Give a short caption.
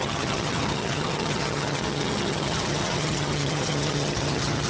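Big-tire no-prep drag race car engines running at the starting line.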